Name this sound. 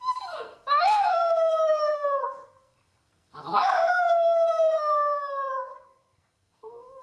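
dog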